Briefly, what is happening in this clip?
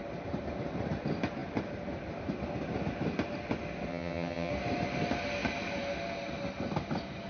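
HŽ series 6112 electric multiple unit moving through a station: its traction drive whines in tones that glide up and down in pitch, over wheel and rail noise.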